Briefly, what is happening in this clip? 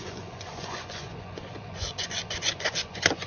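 Cardstock offcuts being handled and laid down on a craft mat: scattered light rustles and taps.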